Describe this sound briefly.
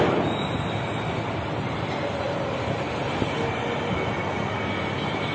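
Chalk scraping on a chalkboard as lines are drawn.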